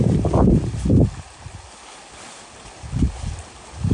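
Rustling of a Gore-Tex bivy bag's fabric as it is twisted shut around a stuffed sleeping bag and sleeping pad, loud for about the first second. Then it goes quiet, with one brief soft rustle about three seconds in.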